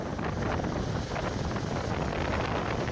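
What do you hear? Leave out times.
Strong wind buffeting the microphone, a loud, gusty rush with no let-up.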